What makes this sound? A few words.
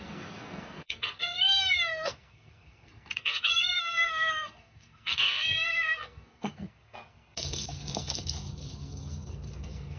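cat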